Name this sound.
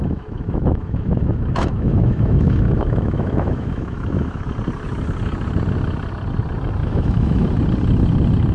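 wind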